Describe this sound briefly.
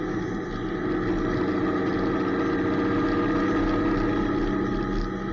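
Honda Gold Wing touring motorcycle cruising at road speed: engine running under wind rush over the fairing.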